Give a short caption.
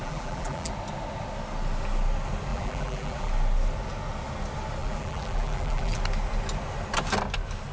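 Car heard from inside the cabin on a rough forest track: a steady low engine and road rumble.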